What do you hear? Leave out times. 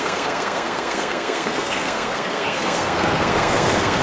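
Forest stream rushing steadily, with birds chirping in short runs of calls now and then.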